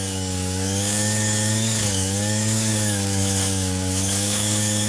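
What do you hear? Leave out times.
Maruyama NE500 two-stroke brushcutter with a 10-inch, 40-tooth circular blade cutting into a log: the engine runs at high revs, its pitch sagging and wavering as the blade loads up in the wood.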